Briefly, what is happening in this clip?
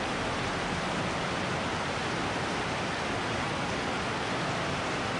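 Heavy rain pouring down: a loud, steady, dense hiss of the downpour that does not let up.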